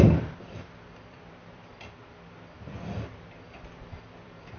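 A sharp knock of steel parts on the workbench, then a few faint light clicks as a tight pin is worked through a steel hitch receiver bar.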